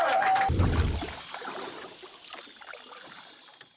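The tail of a crowd cheering with a held whistle, cut off about two-thirds of a second in by a deep whoosh-thump, which trails off into a fading airy hiss with faint high chiming tones: an editing transition sound into the channel's end card.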